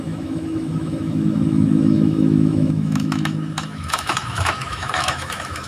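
A low, steady motor hum fades out about three and a half seconds in. From about two and a half seconds in, a quick irregular run of mechanical clicks and ticks follows, with a faint steady high tone under it.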